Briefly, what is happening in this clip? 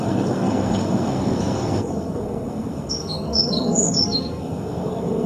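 Outdoor ambience of birds chirping and calling over a steady low engine hum.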